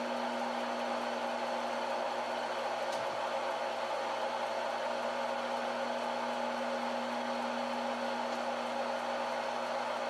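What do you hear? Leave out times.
Microwave oven running with a steady hum while it heats egg rolls on its popcorn setting.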